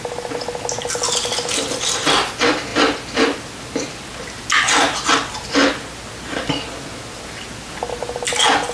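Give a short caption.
Ice being crunched and chewed in the mouth, close to the microphone: irregular sharp crunches in two runs.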